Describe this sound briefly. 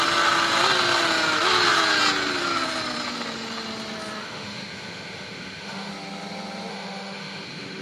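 BMW S1000RR inline-four engine at racing revs, its pitch sweeping down and up in long slow swings with wind rush throughout.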